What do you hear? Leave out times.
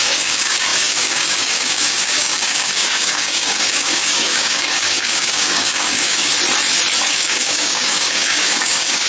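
Waterfall: a steady, unbroken rush of falling water, mostly a bright hiss with little deep rumble.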